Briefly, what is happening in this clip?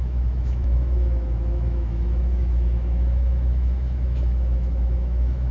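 Linde forklift's engine running with a low rumble while it moves a heavy load.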